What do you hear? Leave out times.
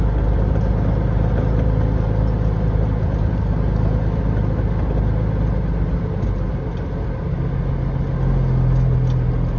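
Semi truck's Cat 3406E straight-six diesel engine running under way at low speed on a dirt track, a steady drone.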